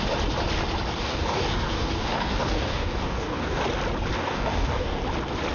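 Steady low rumble of a small sailboat's inboard engine idling as the boat holds position, with water trickling along the hull.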